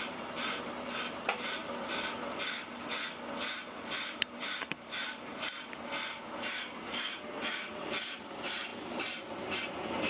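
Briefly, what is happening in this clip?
Brake lathe turning a Willys Jeep cast-iron brake drum: the machine runs steadily.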